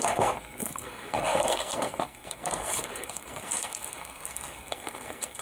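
Clear plastic bag crinkling and rustling as a thin brass photo-etch fret is handled and slid back into it, with irregular small clicks and taps.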